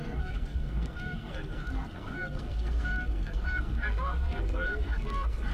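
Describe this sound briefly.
Geese honking, a long run of short calls.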